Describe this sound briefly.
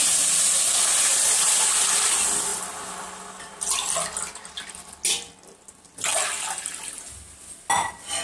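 Water poured from a steel tumbler into a hot aluminium pan of fried onions, peas and tomatoes, hissing loudly as it hits the hot oil.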